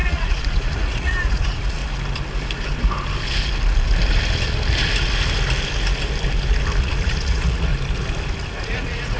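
Boat engine rumbling low and steady, with wind on the microphone. From about three and a half to five and a half seconds in, water splashes as a hooked dorado thrashes at the surface beside the hull.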